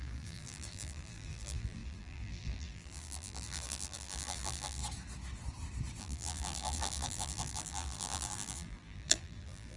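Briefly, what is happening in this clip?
Small paintbrush scrubbing oil paint onto a stretched canvas in many short, repeated strokes, a dry rubbing scratch.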